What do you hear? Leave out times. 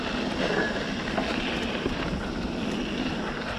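Wind buffeting the microphone of a mountain bike rider going down a dirt trail, over a rumble of tyres and small rattles and clicks from the bike.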